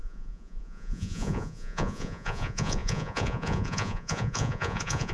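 Hand rivet nut insertion tool seated in a sheet-metal floor pan, its head turned by hand: a quick, uneven run of metal clicks starting about half a second in and carrying on.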